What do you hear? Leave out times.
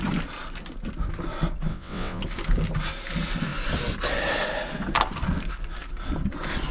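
Heavy breathing and scuffing of a person crawling over loose stones and dirt in a narrow rock tunnel, with a few sharp knocks and scrapes against the rock.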